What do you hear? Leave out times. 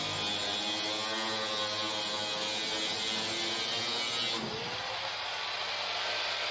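Angle grinder cutting through steel tubing, its motor pitch dipping and rising as the disc bites.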